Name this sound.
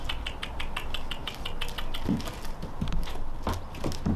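goat hooves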